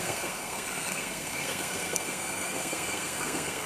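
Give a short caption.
Electric hydraulic pump and motors of a 1/16 Huina RC hydraulic excavator running with a steady whine as the upper body swings and the boom and arm move.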